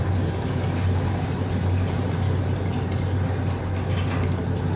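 Beef and potato curry boiling hard in an open aluminium pressure-cooker pot, bubbling steadily as it is stirred with a wooden spoon, over a steady low hum.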